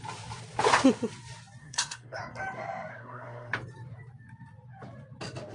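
A rooster crowing, with a louder brief noise about half a second in.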